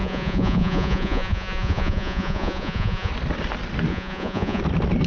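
Bicycle tyres rolling over a gravel and dirt road, with a continual crackle of grit under the wheels, over a steady rumble of wind on the microphone.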